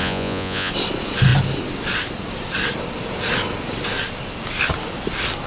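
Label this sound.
cat brush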